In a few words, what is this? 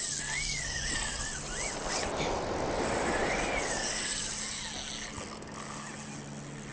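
fishing reel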